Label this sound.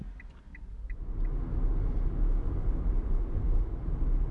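car indicator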